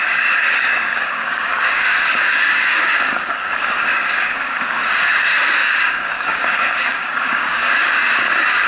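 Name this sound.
snowboard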